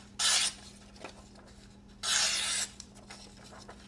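A very sharp Spyderco Manix 2 folding knife with a CPM Cruwear blade slicing through a sheet of paper twice: a short hissing cut about half a second in, and a longer one just after the two-second mark. The edge is as it came from the factory, not sharpened or stropped.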